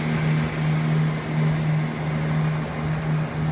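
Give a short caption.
Chiltern Railways diesel multiple unit running past the platform, a steady low diesel engine hum over the noise of the train on the track.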